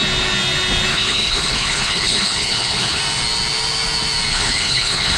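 Electric grinding tool running steadily at high speed against a boat's fibreglass hull, a constant high whine as it grinds through the bottom paint and gelcoat down to the laminate.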